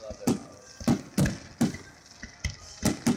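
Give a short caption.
Rapid barrage of aerial firework shells bursting.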